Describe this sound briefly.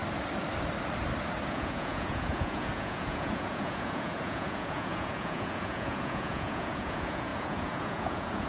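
Rushing river water making a steady hiss, with wind buffeting the microphone in low, uneven rumbles.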